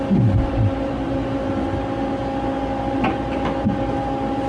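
Steady hum of an air hockey table's blower fan, with a single sharp knock a little over three seconds in.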